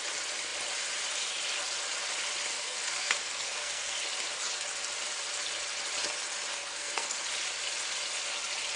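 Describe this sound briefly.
Thin steaks frying in hot oil in a deep skillet: a steady sizzle and bubbling, with a few small clicks.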